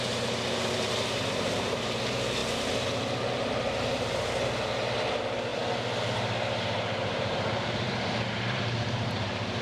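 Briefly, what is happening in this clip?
Two HŽ 2062-series diesel-electric locomotives (EMD G26CW, two-stroke V16 diesel engines) working hard under load as they haul a heavy freight train uphill: a loud, steady, deep engine drone, with the wagons' wheels rumbling over the rails.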